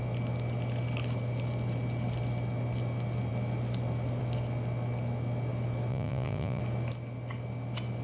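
Wet chewing of a sauced chicken wing, with small scattered mouth clicks and squishes, over a steady low hum that dips slightly about six and a half seconds in.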